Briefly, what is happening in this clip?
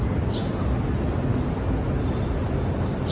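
Small birds chirping over a steady low rumble of city background noise.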